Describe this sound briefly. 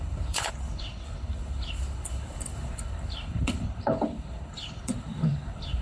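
Hands working over sliced vegetables in a large metal cooking pot: short bursts of sprinkling hiss as seasoning is scattered, light scattered ticks and a few sharp knocks.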